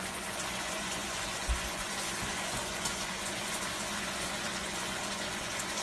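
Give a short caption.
Shrimp in coconut sauce simmering in a frying pan, a steady sizzling and bubbling.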